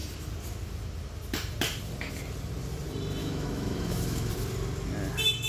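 Foam packing sheet and plastic wrap rustling as hands unwrap a robot vacuum in its box, with two sharp clicks about one and a half seconds in. Under it runs a steady low rumble of traffic, and a short high tone sounds near the end.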